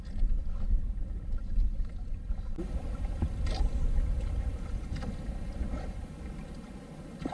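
Water sloshing against the hull of a small outrigger fishing boat, over a steady low wind rumble on the microphone, with a few light knocks and clicks as the line is handled at the gunwale.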